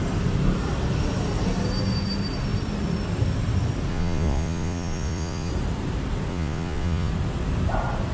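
Steady city road-traffic rumble with a short vehicle horn toot near the end.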